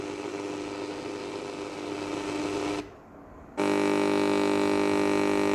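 Victor RC-QW10 portable CD radio on the AM (medium-wave) band, tuned off-station: static hiss with a few steady whistle tones, a brief dip about two and a half seconds in, then a loud steady buzz for the last two seconds.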